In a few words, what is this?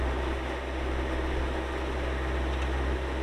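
skid steer engine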